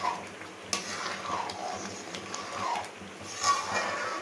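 A metal ladle stirring thick, sticky akkara vadisal in a heavy metal pan: repeated scraping strokes under a second apart, with a few sharp clicks of the ladle against the pan.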